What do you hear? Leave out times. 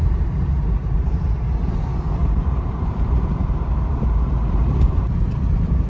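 Steady low rumble of road and engine noise inside a moving vehicle, most likely a car, with no distinct events.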